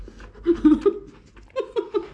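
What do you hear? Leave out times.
Two people biting and chewing raw red bell pepper, with many crisp, wet crunches throughout.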